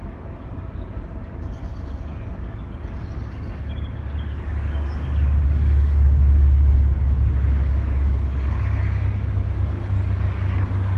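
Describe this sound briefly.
Outdoor ambience over a big city railway yard.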